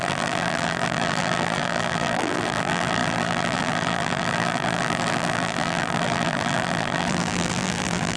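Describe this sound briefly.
Fire apparatus engines running steadily, pumping water to the hose streams, under a constant rushing noise.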